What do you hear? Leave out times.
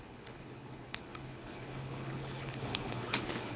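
Handling noise from a Kanger UniTank clearomizer.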